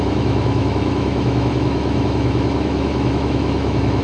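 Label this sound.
washing machine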